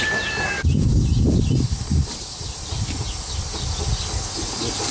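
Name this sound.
rooster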